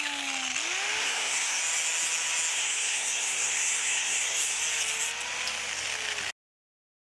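Angle grinder with a cutting disc running: its whine sags in pitch as the disc cuts through the plastic rub-rail channel, recovers about a second in and then runs freely. The sound cuts off suddenly about a second before the end.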